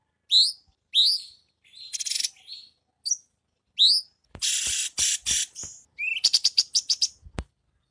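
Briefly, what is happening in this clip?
Recorded songbird calls mixed from cucak cungkok, cililin and kapas tembak: clear, sharp rising whistled notes and a few clicks.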